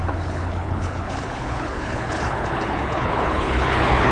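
Airliner engine noise, a steady rush that grows gradually louder as the aircraft approaches.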